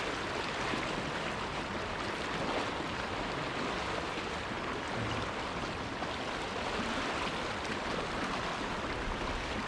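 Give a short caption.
Fast river current rushing over a shallow rocky riffle, a steady wash of flowing water, with two brief faint ticks early on the way.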